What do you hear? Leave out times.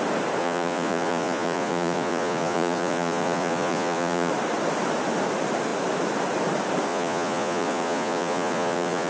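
Waterfall running high, brown whitewater pouring and churning over rocks in a steady, unbroken rush.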